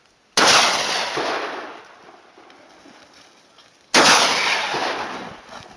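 Two loud gunshots from a hunting gun, about three and a half seconds apart, each trailing off in a long echo. The shots are fired at driven wild boar.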